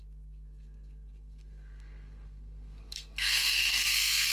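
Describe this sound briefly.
Small electric motor and plastic gearbox of a 1984 Tomy Dingbot toy robot, its gears freshly greased.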